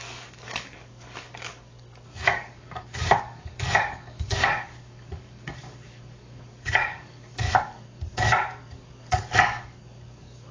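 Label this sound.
knife chopping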